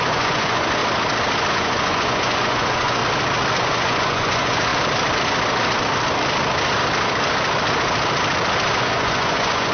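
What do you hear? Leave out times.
Class 20 diesel locomotives' English Electric 8SVT engines running, loud and steady.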